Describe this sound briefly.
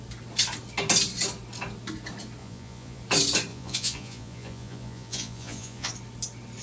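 Dishes and utensils clinking and rattling against the wire racks of a dishwasher as a small child pulls them out.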